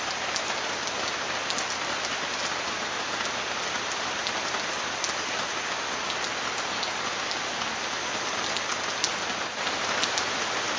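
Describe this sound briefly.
Steady rain falling: an even hiss of rainfall with scattered sharp drop ticks, unchanging throughout.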